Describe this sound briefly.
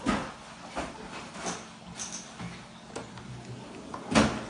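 A series of sharp household knocks and clicks.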